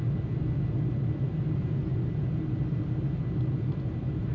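Steady low drone inside the cabin of a Boeing 747-400 climbing after take-off: its Pratt & Whitney PW4000 turbofan engines at climb power, heard from a window seat over the wing.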